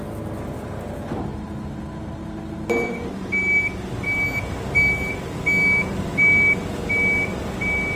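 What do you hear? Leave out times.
Rear-loading garbage packer truck running its hydraulic compaction cycle: the engine and hydraulic pump run steadily while the packer plate sweeps through the hopper, with a few sharp knocks and clanks.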